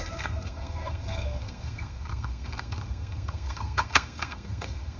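Scattered light clicks and knocks from a baby monkey scrambling about with a plastic toy airplane, a quick cluster of them about three and a half seconds in, over a steady low hum.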